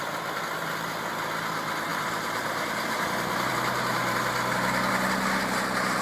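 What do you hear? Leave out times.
Caterpillar 966C wheel loader's diesel engine running at idle.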